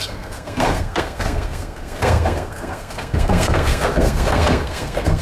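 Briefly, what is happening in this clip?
Karate sparring: many sharp thuds and slaps at irregular intervals, from feet stamping and sliding on the foam mats and from punches and kicks landing on gi and head guards.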